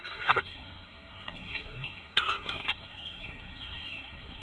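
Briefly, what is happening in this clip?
Dry leaf litter rustling and crackling, with clicks and clatter as a multimeter and its test leads are handled on the ground. It comes in three short bursts.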